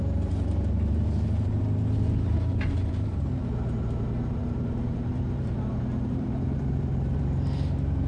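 Alexander Dennis Enviro400 double-decker bus running under way, heard inside the lower deck: a loud, steady low drone with several layered hums, its note changing about three and a half seconds in. It is the strange noise the rider cannot figure out.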